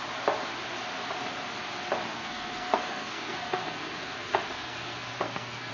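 Footsteps on a tile floor at a steady walking pace, one short knock about every second, over a constant hiss.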